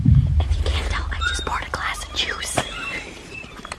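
Hushed whispered talk between people. A deep, loud sound at the very start fades within the first second.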